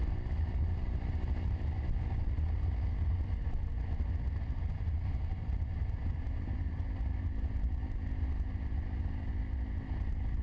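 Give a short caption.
Motorcycle engine running at a steady cruise, its note drifting slightly up and down, under a heavy low rumble of wind buffeting on the microphone.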